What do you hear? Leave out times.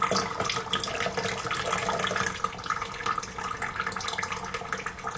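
Water running steadily from the Delphi H2 water ionizer's outlet and splashing into a container.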